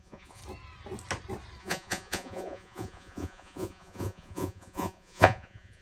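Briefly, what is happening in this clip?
Kitchen knives slicing kernels off fresh corn cobs.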